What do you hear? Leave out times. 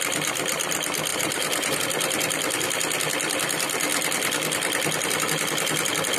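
Classic sewing machine running with a buttonhole attachment fitted, stitching a buttonhole.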